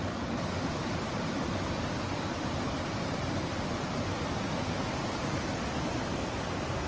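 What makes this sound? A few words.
water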